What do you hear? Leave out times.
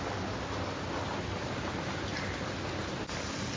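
Heavy rain falling steadily, an even continuous hiss.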